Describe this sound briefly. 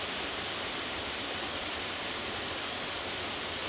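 Steady rushing of flowing river water.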